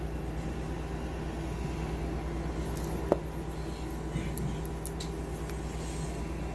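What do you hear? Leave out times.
Steady low hum.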